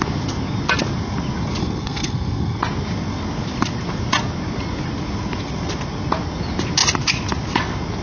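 Tennis balls popping off racket strings and bouncing on a hard court during a rally: sharp single knocks at uneven intervals, with a quick cluster near the end.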